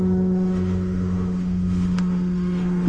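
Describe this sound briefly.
A steady low mechanical hum, like an engine or motor running, that sinks slowly and slightly in pitch, with scattered faint clicks and rustles.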